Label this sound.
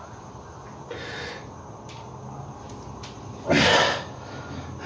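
breathing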